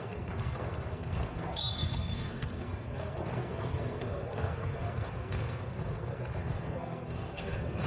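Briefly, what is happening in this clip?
A basketball bouncing on a wooden gym floor during play, with players' voices calling out over it.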